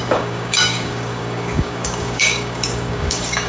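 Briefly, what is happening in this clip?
Spoons and forks clinking and scraping on plates and a bowl as people eat, in irregular short clinks.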